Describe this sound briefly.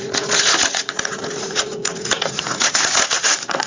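Corrugated cardboard being pulled apart and flexed in the hands, crackling and rustling in quick irregular clicks, as its wrapping is peeled back.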